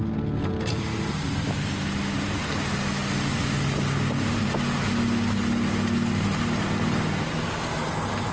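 Car driving at speed: a steady low engine hum under loud road and wind noise.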